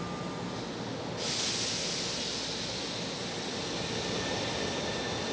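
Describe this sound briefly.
São Paulo Metro Line 2 train pulling out of the station.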